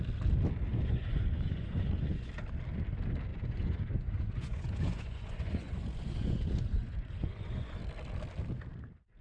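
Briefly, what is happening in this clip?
Wind buffeting the microphone over the rattle and tyre rumble of a bicycle riding an off-road trail: a loud, rough rumble with uneven surges.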